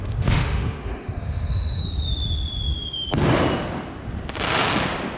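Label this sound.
fireworks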